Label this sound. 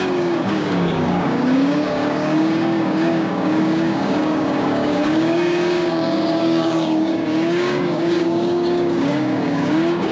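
car engine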